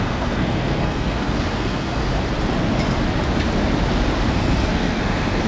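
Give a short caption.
Heavy typhoon rain and wind: a steady, loud rush of noise.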